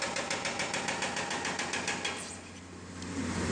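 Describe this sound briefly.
Hydraulic breaker on a Caterpillar excavator's arm hammering a concrete bridge pier: rapid, steady pounding over the excavator's running engine.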